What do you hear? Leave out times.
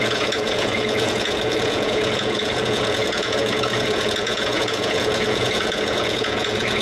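Stand mixer running steadily with a whine, its wire whisk beating castella sponge-cake batter in a steel bowl.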